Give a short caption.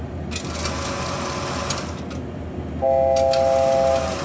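Steady low hum of the Boeing 737-800 flight simulator's cockpit sound.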